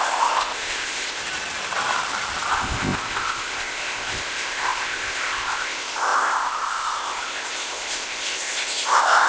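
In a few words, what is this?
hose spray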